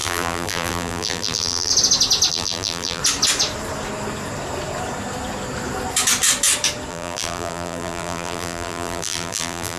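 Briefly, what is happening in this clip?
Kinoi (leafbird) singing in repeated bursts of very fast, high trilled notes.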